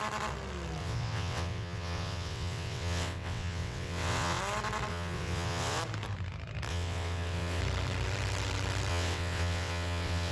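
Demolition derby car engines running with a steady low rumble. One engine's revs fall away about half a second in, and another revs up and drops back around four and a half seconds in.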